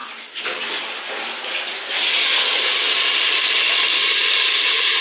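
Kitchen tap water running for about two seconds. Then a sudden, louder, steady sizzle of sliced onions and green chilies frying in hot oil in a pot.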